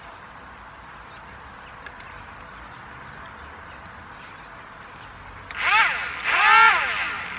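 The twin electric motors and propellers of a Sky Hunter 230 RC flying wing, run on a LiPo battery, are throttled up and back down twice in quick succession about five and a half seconds in. The pitch rises and falls each time, the second burst the louder and longer.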